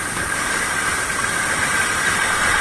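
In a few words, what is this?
river rapids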